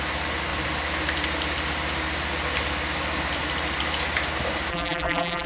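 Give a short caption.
Steady background hiss with a low electrical hum and a faint thin high tone: the equipment and room noise of an ROV control room's audio feed.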